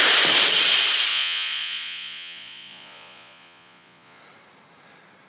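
Loaded barbell with 35 lb bumper plates dropped onto the gym floor: a loud crash, a second hit as it bounces about half a second later, then the bar and plates ringing and fading away over about three seconds.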